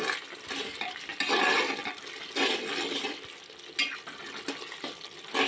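Metal ladle stirring a wet curd-and-spice masala in a pressure cooker: uneven, wet sloshing and scraping strokes, loudest about one and a half seconds in and near the end, with a light tap about three and a half seconds in.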